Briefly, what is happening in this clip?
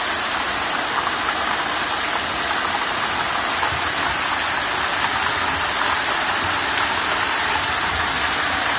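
Steady rain falling: an even hiss of many small drops that keeps the same level throughout.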